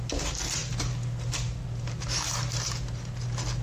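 Parchment paper crinkling and rustling as roasted eggplants are turned over by hand in an air fryer pan, with a sharp knock about a third of a second in and a smaller click just after.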